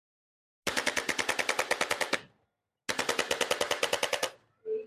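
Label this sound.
adjusting instrument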